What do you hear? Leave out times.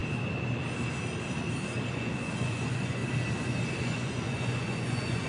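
Double-stack intermodal freight train rolling past on a sharp curve, its steel wheels squealing in a steady, high-pitched screech over the rumble of the cars.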